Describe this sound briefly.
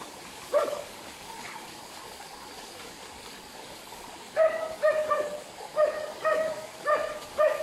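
Hunting dog barking: a few separate barks.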